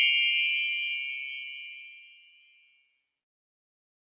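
A single bell-like ding that rings on and fades away over the first two seconds or so.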